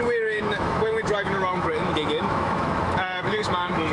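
A man's voice talking inside the cabin of a moving van, over steady road and engine noise.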